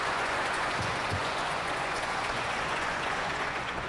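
Audience applauding: a steady patter of many hands clapping that begins to ease off near the end.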